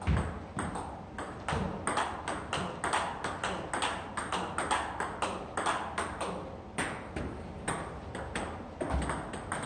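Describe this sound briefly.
Table tennis rally: the ball clicks sharply in quick succession off bats faced with Tibhar Hybrid MK rubber and off the table.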